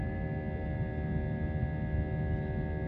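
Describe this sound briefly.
Airbus A320 jet engines heard inside the passenger cabin during the climb: a steady low rumble with a chord of steady whining tones.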